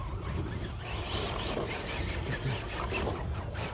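Several electric RC rock crawlers driving over rocks and logs in leaf litter, their motors running, with a few small knocks and a steady low rumble underneath.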